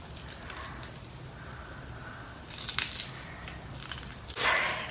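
Oyster crackers being crushed and rubbed between fingers over a palm: faint, scattered crackling, with a louder crunch a little past halfway.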